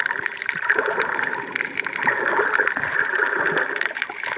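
Underwater ambience over a shallow coral reef: a steady watery hiss full of dense, irregular crackling clicks.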